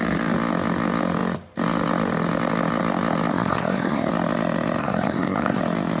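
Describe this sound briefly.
Pneumatic air chisel with a rubber cap hammering car carpet to shake loose fine dirt, with a vacuum cleaner running alongside.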